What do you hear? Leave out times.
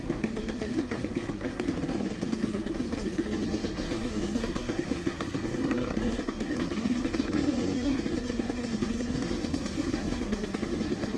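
Dirt bike engine running steadily at low revs while riding over rock and shallow water.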